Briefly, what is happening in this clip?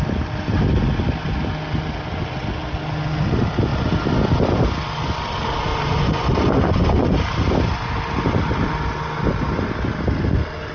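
Wind buffeting the microphone in irregular gusts, with a faint steady hum beneath.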